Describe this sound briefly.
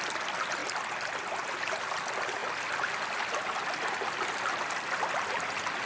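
Water pouring steadily from a sheet-waterfall spillway into a koi pond, an even, continuous splashing.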